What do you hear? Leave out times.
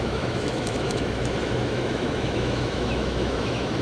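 Steady wind noise and outdoor ambience on the water.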